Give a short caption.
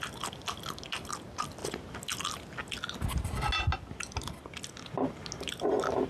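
Close-miked eating of Buldak spicy stir-fried noodles.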